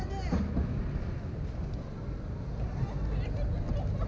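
Busy exhibition-hall ambience: steady background crowd chatter over a low rumble, with a nearby voice briefly in the first second.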